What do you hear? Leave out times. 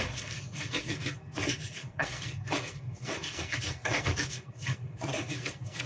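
Pestle (ulekan) grinding shallots, garlic, chilies and shrimp paste in a cobek mortar.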